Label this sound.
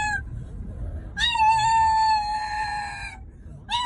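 dog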